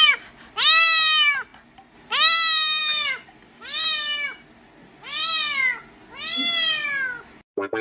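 A kitten meowing six times in a row, each meow drawn out and arching up then down in pitch. A few short clicks come near the end.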